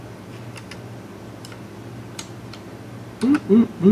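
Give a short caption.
Typing on a computer keyboard.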